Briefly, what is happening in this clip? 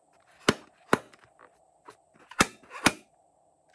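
Sharp clicks and snaps from hands handling a slime-filled rubber balloon.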